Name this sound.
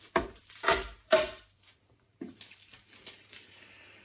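knocking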